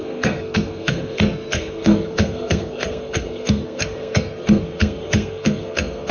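Wooden pestle pounding long beans and chillies in a clay mortar: a steady rhythm of dull knocks, about three strikes a second, with a faint steady hum underneath.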